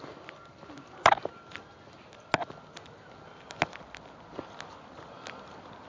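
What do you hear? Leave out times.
Footsteps and scattered sharp clicks from walking dogs on leashes along a concrete sidewalk.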